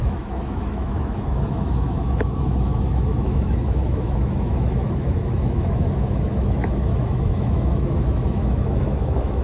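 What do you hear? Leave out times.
Passenger ferry under way at speed: a loud, steady rumble of its engines and the rush of its wake churning alongside the hull, with wind on the microphone.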